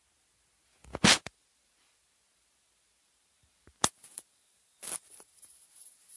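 Handling noise from a camera being moved about close to the microphone: a loud rustling bump about a second in, a sharp click about four seconds in, another short rustle about five seconds in, then a few small ticks.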